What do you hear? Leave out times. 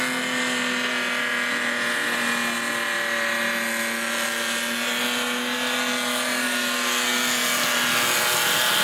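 A car's engine held at high revs through a burnout.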